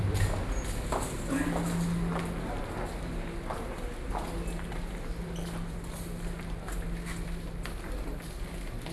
汐止火車站, New Taipei City - At the train station
New Taipei City, Taiwan, 4 November 2012